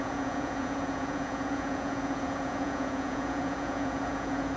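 Okuma & Howa Millac 4VA CNC machining center's spindle running steadily at 2000 RPM: an even hum with one constant tone, unchanging throughout.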